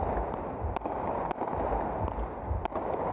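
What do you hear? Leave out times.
Aerial fireworks going off close by in quick succession: dense sharp bangs and crackling with no break, over a continuous rumble of bursts.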